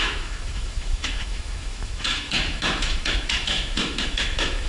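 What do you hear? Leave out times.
Wet cement-sand plaster being slapped onto a brick wall by a gloved hand.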